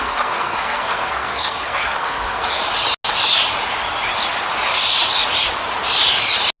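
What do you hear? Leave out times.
Background recording of small birds chirping over a steady outdoor hiss.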